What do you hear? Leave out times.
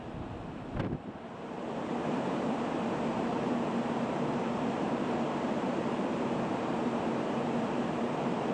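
Steady hum and rushing noise of a stopped N700 series shinkansen's onboard equipment.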